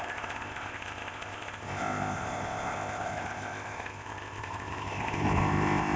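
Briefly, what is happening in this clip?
Fiat 480 tractor's three-cylinder diesel engine running with a steady chug.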